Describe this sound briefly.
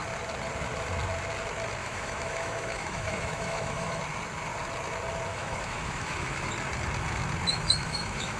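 Steady low background rumble.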